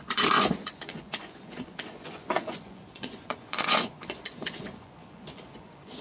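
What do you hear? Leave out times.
A socket ratchet clicking in short runs, with light metal clinks, as the cylinder head bolts of a 3 hp small engine are tightened in a star pattern.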